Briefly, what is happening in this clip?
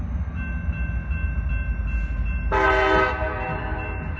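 EMD SD40-3 and GP38-2 diesel locomotives running light, their engines rumbling low and growing louder as they come closer, while a bell rings steadily.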